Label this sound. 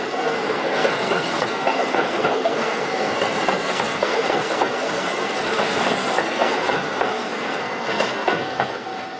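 train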